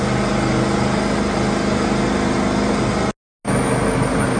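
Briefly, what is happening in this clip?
A vehicle engine idling steadily.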